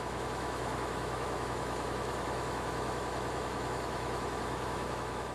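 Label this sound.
tractor engine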